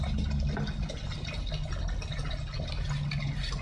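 Hand trigger spray bottle spritzing liquid onto an orchid's bare roots and leaves, in faint short hisses over a low steady hum.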